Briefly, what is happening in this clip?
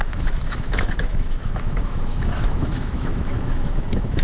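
Wind rushing over the microphone during a mountain bike ride, a loud, steady low rumble, with scattered clicks and rattles from the bike on the trail.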